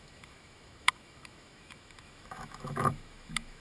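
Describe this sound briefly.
House sparrows at a wooden feeder, pecking and scrabbling: irregular knocks and taps on the wood and the hanging fat ball, some in short scuffling clusters, with a few single sharp clicks.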